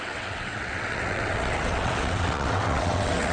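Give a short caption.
Road traffic passing close by.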